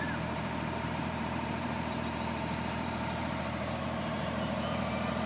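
Sonalika DI 45 RX tractor's diesel engine running steadily at an even speed, hitched to a trailer loaded with soil.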